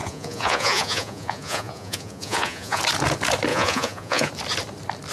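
Sheets of paper rustling and crackling irregularly as they are taken out of a folder and handled.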